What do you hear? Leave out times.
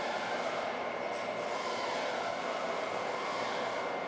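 Cincinnati Gilbert Model J horizontal boring mill running under power as its headstock traverses up the column: a steady mechanical whine and rumble, with drive whines sliding up and down in pitch over a constant high tone.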